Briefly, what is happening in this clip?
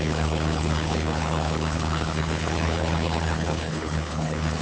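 BMW Rockster's boxer-twin engine pulling the bike through corners.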